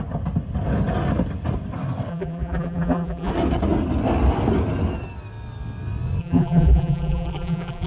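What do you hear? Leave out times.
Toyota Tacoma pickup's engine working under load while its Boss V-plow blade pushes and scrapes snow into a bank.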